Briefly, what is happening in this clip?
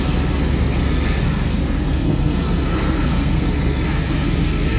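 Steady low drone of a ship's engines and machinery heard from on deck, unchanging throughout.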